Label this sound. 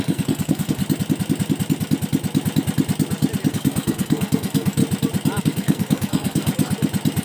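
small engine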